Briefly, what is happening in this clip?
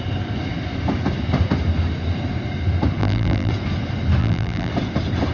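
Long container freight train rolling steadily past, its wagon wheels clattering over the rail joints in a continuous rumble, with faint steady high-pitched whines.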